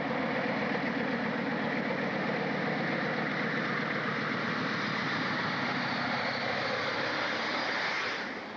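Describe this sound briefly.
Heavy diesel freight locomotive running through a station.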